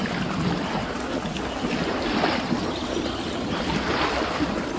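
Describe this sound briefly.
Stream water rushing and splashing over rocks: a steady wash of water noise.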